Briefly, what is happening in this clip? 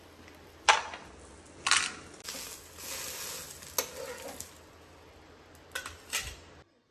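Kitchen clatter: several sharp clinks and knocks of utensils against a shaker cup, a frying pan and a steel plate.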